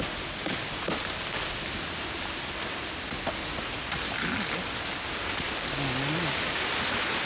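Machetes chopping into the fibrous trunk of a felled coconut palm: sharp strikes at irregular intervals, several in the first second and a half and a few more spread through the middle, over a steady hiss.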